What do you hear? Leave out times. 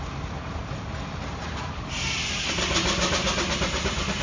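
Steam traction engines powering a sawmill, with a steady low machinery rumble throughout.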